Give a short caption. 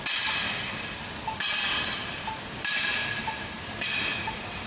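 Uprooted metal parking meter being banged in a steady rhythm.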